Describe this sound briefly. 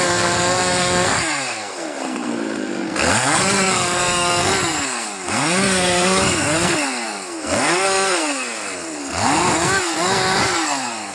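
Husqvarna 390XP two-stroke chainsaw cutting teak wood. The engine revs up and drops back again and again, with two longer steady stretches at full throttle under load.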